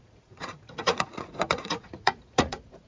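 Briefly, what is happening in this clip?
Cornstarch chunks crunching and squeaking close to the microphone, in irregular bursts of crackling.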